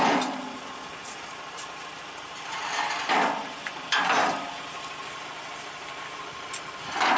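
Steel loading ramps clanking and scraping against a truck's rear bed as they are set in place: four short, loud metallic crashes, the first right at the start, two close together midway and one near the end. An engine runs steadily underneath.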